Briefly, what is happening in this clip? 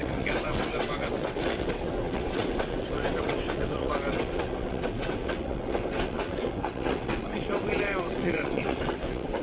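A train running steadily, its continuous rumble heard from on board.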